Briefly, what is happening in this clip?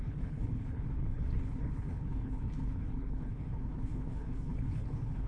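Small boat's motor running steadily at low speed: a low rumble with a faint steady hum.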